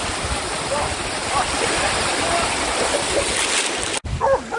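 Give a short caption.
Shallow river rushing over rocks, a steady wash of water noise, with gusts of wind buffeting the microphone.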